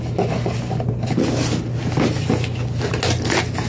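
A cardboard shipping box being pulled open by hand: crinkling and tearing of packaging with several sharp clicks and knocks, about one a second.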